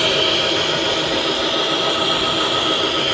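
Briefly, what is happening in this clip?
Large metal lathe turning a steel cylinder under cut.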